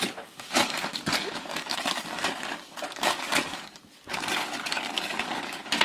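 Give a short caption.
Thin clear plastic parts bag crinkling and rustling as it is handled and cut open with scissors.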